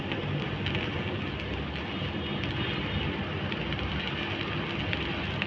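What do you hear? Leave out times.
Pan of soup stock heating on a gas burner: a steady rushing noise with a few faint clicks.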